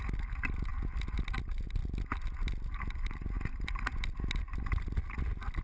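Bike-mounted GoPro housing rattling and knocking in its mount as a mountain bike rides over rough singletrack, with a steady low rumble from the tyres and wind. The clatter comes from running the mount without the small white rubber locking plug.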